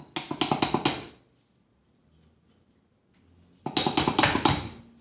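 Stamped-steel drive pulley on a riding mower transaxle's input shaft being rocked back and forth by hand, rattling and clanking in quick metallic clatter as it is worked loose to pull it off. Two bursts, one starting just after the start and one about four seconds in, each lasting about a second.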